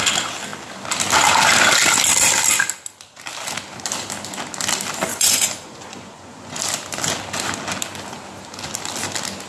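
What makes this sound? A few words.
plastic toys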